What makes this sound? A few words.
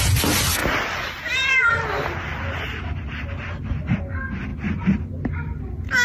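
cat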